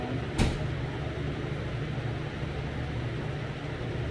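Steady low mechanical hum, with one sharp click a little over half a second in.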